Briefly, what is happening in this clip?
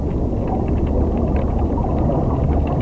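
Underwater ambience: a steady low rumble of water.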